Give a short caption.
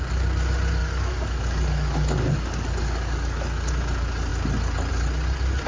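Backhoe's diesel engine running steadily while the bucket digs, with occasional short knocks and clanks of the bucket on concrete and rubble.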